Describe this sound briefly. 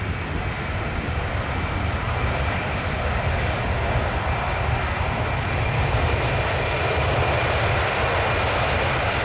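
Four GE CF6-80C2 turbofans of a Boeing 747-400 freighter at takeoff power on the takeoff roll.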